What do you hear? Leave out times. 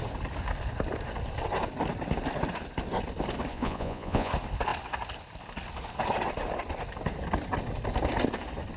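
Mountain bike riding down a rough trail: tyres rolling over dirt and rocks, with frequent knocks and rattles from the bike over bumps. Wind rumbles on the action camera's microphone.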